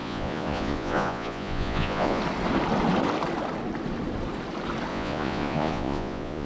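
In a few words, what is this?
ocean waves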